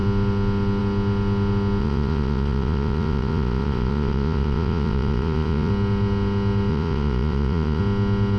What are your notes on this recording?
Inside the SEO powerplant. Walking upwards a steep staircase from the Kaverne to the transformator tunnel. The sound of electricity. Stolzemburg, SEO, Wasserkraftwerk, Im SEO-Wasserkraftwerk. Eine steile Treppe aufwärts von der Kaverne zum Transformatorentunnel. Das Geräusch von Elektrizität. Stolzembourg, SEO, usine hydroélectrique, À l’intérieur de l’usine électrique de SEO. Montée d’un escalier raide depuis la caverne jusqu’au tunnel du transformateur. Le bruit de l’électricité.